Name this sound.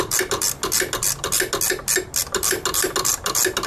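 ratchet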